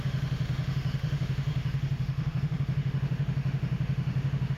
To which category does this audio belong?
Sound effects > Other mechanisms, engines, machines